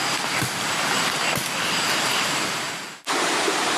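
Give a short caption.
Steady rushing of a river or stream.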